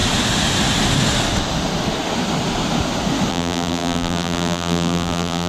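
Waterfall splashing down, a steady, even rush of falling water.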